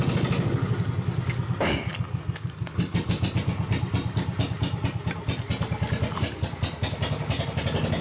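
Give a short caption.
A small engine running steadily, loud and constant, with a fast even pulse.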